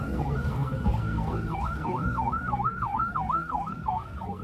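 Emergency vehicle siren in fast yelp mode, wailing rapidly up and down about four times a second, growing louder toward the middle and fading near the end.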